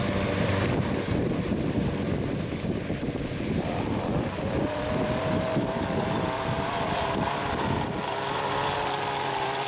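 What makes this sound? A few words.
lawn mower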